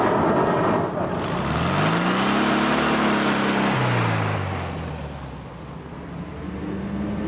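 Motor vehicle noise: a loud rushing noise, then an engine whose pitch climbs and falls back over about three seconds.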